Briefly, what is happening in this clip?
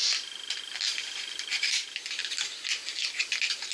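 Hands handling a nail polish bottle and its packaging: a string of irregular small clicks, taps and crinkles.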